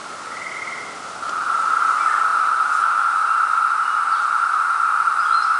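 Chorus of 17-year periodical cicadas: a steady, even drone that gets much louder about a second in.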